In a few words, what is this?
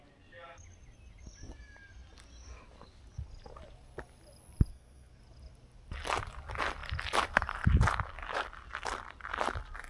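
children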